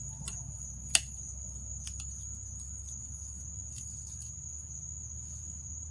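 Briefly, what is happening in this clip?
Night insects, crickets, chirring together on one steady high-pitched note, with a few sharp clicks scattered through.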